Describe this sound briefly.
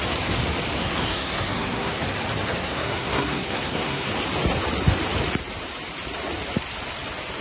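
Heavy hailstorm: hail and rain pouring down onto a street and parked cars, a dense steady hiss with a few sharper knocks.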